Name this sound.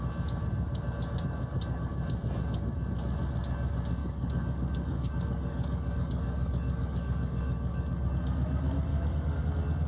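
crossing bell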